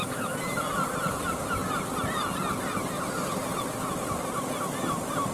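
A flock of birds calling: many short overlapping calls, several a second, that run on without a break over a low steady rumble.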